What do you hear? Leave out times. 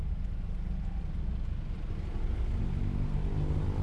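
Engine and road noise of a 1984 Daihatsu Hijet 1000 heard from inside its cab while driving.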